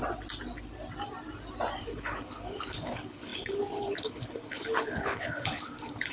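Fingers mixing rice and curry on a plate, with small wet squelches and clicks, along with chewing. A few sharper clicks stand out, the loudest about half a second in.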